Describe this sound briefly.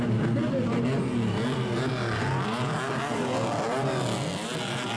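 Several straight-piped old Japanese car engines revving over and over, their exhaust notes rising and falling and overlapping, with crowd voices underneath.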